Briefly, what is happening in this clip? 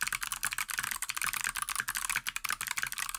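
Fast continuous typing on a tenkeyless mechanical keyboard fitted with stock, unlubed Kailh Box White clicky switches (the early pre-tooled version) and PBT keycaps: a dense stream of sharp, crisp clicks.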